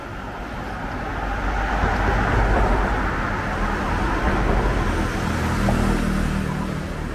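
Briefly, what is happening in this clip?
Road traffic close by.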